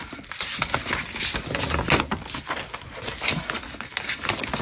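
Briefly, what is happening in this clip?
Frosted plastic cash envelopes and binder pages being handled: a light crinkling rustle with scattered clicks and taps.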